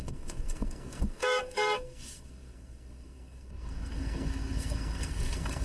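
A vehicle horn toots twice in quick succession about one and a half seconds in, over the low steady rumble of a vehicle idling.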